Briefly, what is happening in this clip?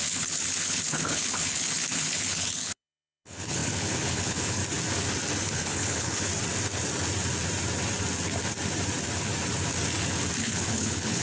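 Corn kernels sizzling as they fry in oil in a hot pan and are stirred.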